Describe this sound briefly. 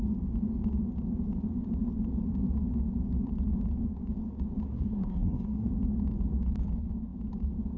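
Steady wind rumble and road noise on the microphone of a camera moving along with a road bicycle at riding speed.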